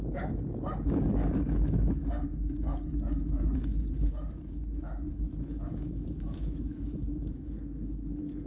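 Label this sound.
animal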